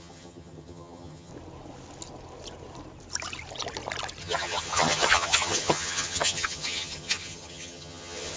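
A roach splashing in the water of an ice-fishing hole as it is hand-lined up and out, a run of wet splashes and sloshing that starts about two and a half seconds in and lasts several seconds.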